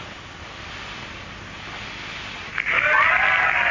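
Steady faint hiss like radio static. About three seconds in, a sudden loud burst of studio-audience laughter.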